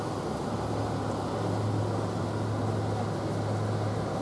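Large cruise ship's engines giving a steady low drone and hum, the hum growing stronger about one and a half seconds in.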